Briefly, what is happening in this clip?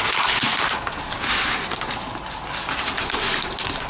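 Sheet of origami paper rustling and crinkling in the hands as it is folded and creased flat against a tabletop by fingers, with irregular small crackles and soft scrapes.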